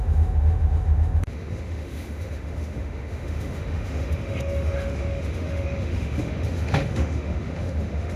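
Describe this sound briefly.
Diesel locomotive engine running steadily close by, a loud deep rumble.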